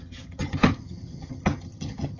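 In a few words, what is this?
toy figure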